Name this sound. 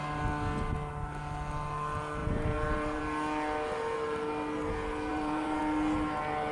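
model airplane engine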